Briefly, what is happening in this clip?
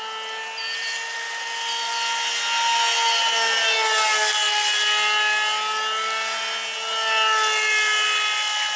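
Electric motor and propeller of a small RC foam F-22 model plane whining in flight.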